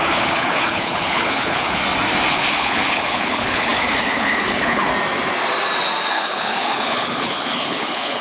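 Airbus A321 jet airliner passing low overhead on final approach, gear down: loud jet engine noise with whining tones that fall steadily in pitch as it goes by, easing a little near the end.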